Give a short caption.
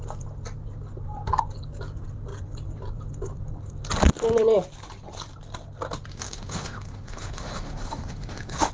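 Eating by hand from a plate: chewing and mouth sounds, with scattered light clicks of fingers and food against the plate. A few short murmured voice sounds come through, over a steady low hum.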